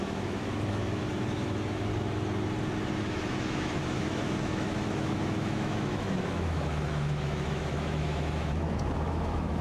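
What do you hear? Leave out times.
A Ford four-wheel drive's engine and tyres heard from inside the cabin while driving along beach sand.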